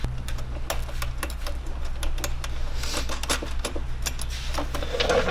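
Irregular small metallic clicks and taps of stainless steel bolts and washers being handled and fitted into the mounting holes under a snowmobile exhaust can, over a steady low hum.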